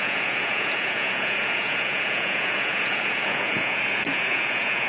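Butane soldering iron with a blowtorch tip hissing steadily as it heats a chip's solder joints. A single sharp click comes about four seconds in.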